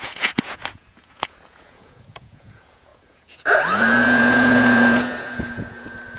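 Model Corsair's motor and propeller, heard from a camera on the airframe. A few scattered knocks and gusty rumble come first. About three and a half seconds in, the motor spools up sharply to a loud steady whine, holds for about a second and a half, then throttles back to a quieter steady drone.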